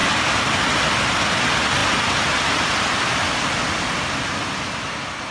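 Steady rushing noise of the sea surf and wind at the beach, fading out over the last couple of seconds.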